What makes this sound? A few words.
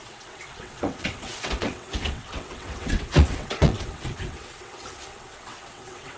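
handling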